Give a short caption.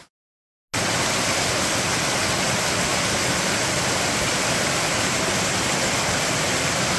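Steady rush of Soco Falls and its rocky mountain stream, water falling and tumbling over rock.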